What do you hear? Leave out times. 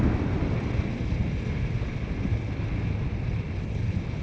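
KTM 500 motorcycle's single-cylinder engine running on the move.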